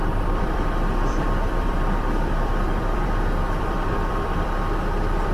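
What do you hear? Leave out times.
Scammell S26 heavy tractor's diesel engine running steadily in a low gear at crawling pace, heard from inside the cab as a constant drone with a steady whine on top.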